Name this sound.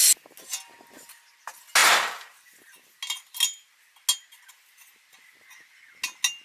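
angle grinder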